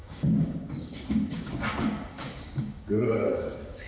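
A German Shepherd jumping up onto a raised training platform: a thump about half a second in, followed by lighter knocks of its paws and claws.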